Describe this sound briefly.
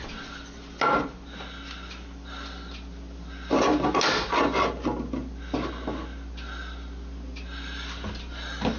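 Scattered knocks, clicks and rubbing from hands and tools handling a wooden wall-mounted quilt rack.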